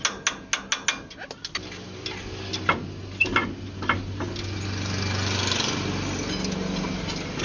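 Quick metallic clicks of a spanner working a nut on a truck leaf-spring shackle. From about one and a half seconds in, an engine hum swells for several seconds and then fades, louder than the clicks.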